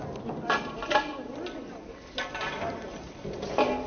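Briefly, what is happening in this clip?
Scattered clinks and knocks of a small sailing dinghy's metal fittings and aluminium spars as it is being rigged, with people talking over it.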